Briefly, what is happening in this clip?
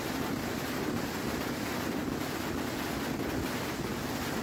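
A 260-shot salute firework cake with crackle rain firing rapidly.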